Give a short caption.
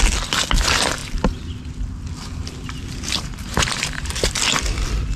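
Rubber boots stepping over rocks and debris on a muddy riverbank: irregular crunches and knocks.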